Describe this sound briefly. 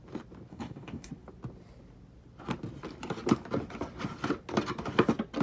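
Hands handling and pulling toy pieces out of a cardboard box insert: irregular scraping and tearing of cardboard with many light plastic clicks and taps.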